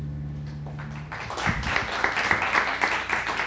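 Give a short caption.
The acoustic guitar's last chord rings on and fades out.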